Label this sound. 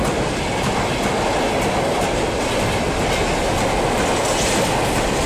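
freight train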